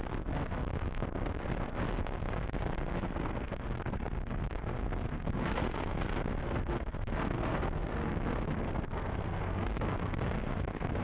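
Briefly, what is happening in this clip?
Loud, steady wind noise on the camera microphone while a motor scooter cruises at speed, with its engine running underneath.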